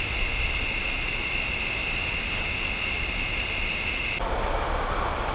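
Crickets singing at night in a steady, faint chorus. About four seconds in it changes abruptly to a thinner chorus with a pulsing trill.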